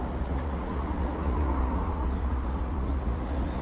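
Wind rushing over the action camera's microphone as the bike rolls along, with road traffic passing beside it. Faint high chirps come and go from about a second in to near the end.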